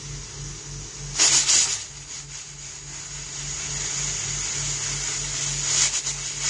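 Pressure cooker venting steam through its weighted whistle valve: a loud hissing burst about one and a half seconds in, then a hiss that grows from the middle on with sharper spurts, as pressure builds toward a whistle.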